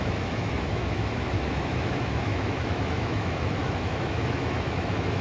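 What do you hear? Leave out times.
Steady rushing roar of the Gori river in flood, running high and muddy with debris, heavy in the low end.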